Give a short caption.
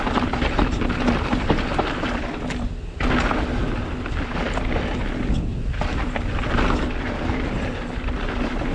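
Mountain bike riding downhill on a rocky dirt trail: tyres rolling over dirt and rocks and the bike rattling, under a constant rush of wind on the microphone. A steady low hum runs through it, with a few brief drops in level.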